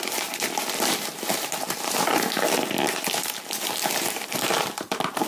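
Plastic poly mailer bag being crinkled and pulled open by hand: a run of irregular crackling and rustling, with a sharp snap about a second in.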